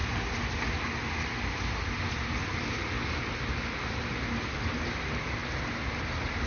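Steady rain falling on a wet wooden deck and concrete paving, an even hiss of drops.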